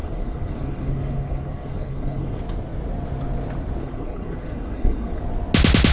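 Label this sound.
cricket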